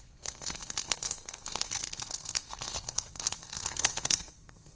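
Paper rustling and crinkling in a dense run of crackles that dies down about four and a half seconds in.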